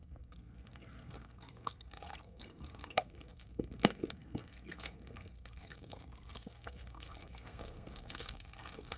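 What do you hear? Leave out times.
Close-miked chewing and mouth sounds of edible tape candy being bitten and eaten, with many irregular sharp clicks and crackles.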